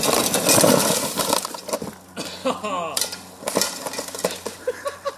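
Small bike's tyres scrubbing and skidding over dry, leaf-strewn dirt, loudest about half a second in. Voices call out around two and a half seconds in, and there is a single sharp knock just after.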